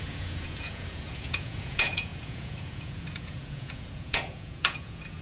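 Hammer blows on a steel punch set against a truck wheel hub's axle nut to turn it: a few sharp metallic strikes, irregularly spaced, each with a short ring. A steady low hum runs underneath.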